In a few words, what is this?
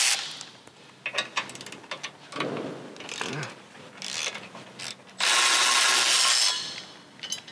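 power tool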